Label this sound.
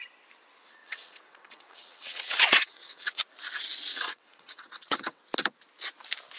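bird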